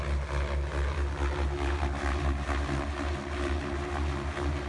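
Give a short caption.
Electric radio-controlled helicopter in flight.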